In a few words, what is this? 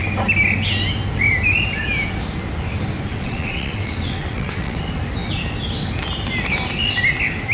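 songbird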